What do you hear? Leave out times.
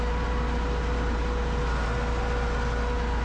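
UTB Universal U650 tractor's four-cylinder diesel running steadily under load inside its cab while it pulls a Zmaj Zemun 223 corn picker through standing corn, a low drone with a steady whine over it.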